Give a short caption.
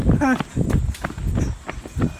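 Footsteps of a person running on a dirt woodland path.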